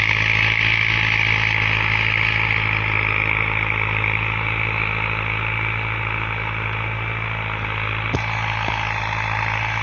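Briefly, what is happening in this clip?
Steyr 8073 tractor's diesel engine running steadily under load while pulling a two-bottom plow, fading slowly as the tractor moves away.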